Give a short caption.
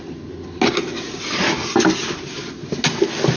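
A rigid cardboard gift box being unwrapped by hand: irregular taps, knocks and scrapes as the ribbon is pulled off and the lid and the paper inside are handled.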